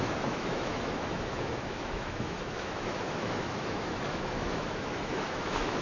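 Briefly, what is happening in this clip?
Ocean surf.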